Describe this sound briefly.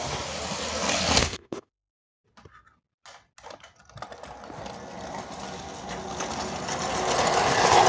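Hornby O gauge tinplate model trains running on tinplate track: a steady mechanical whirring with rattling of wheels on the rails.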